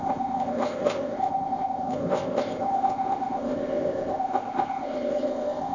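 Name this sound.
level crossing alarm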